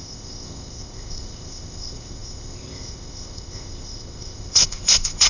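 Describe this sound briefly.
Insects chirping.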